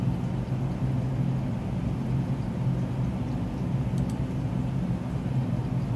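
A steady low hum over a faint hiss, with two faint clicks about four seconds in.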